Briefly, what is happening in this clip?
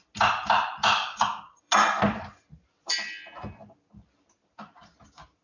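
Knife chopping red bunching onion on a wooden cutting board.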